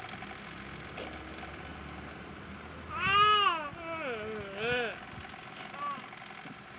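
A baby cooing and squealing in a few drawn-out, high-pitched sounds that rise and fall in pitch, starting about halfway through, over a steady low background hum.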